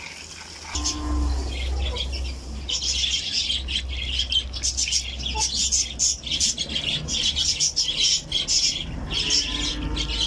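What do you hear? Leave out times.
Pet budgerigars chattering and squawking.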